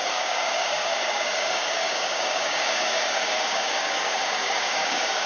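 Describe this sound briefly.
Hand-held blow dryer running steadily, a rush of air with a faint steady whine, spreading wet acrylic paint across a canvas.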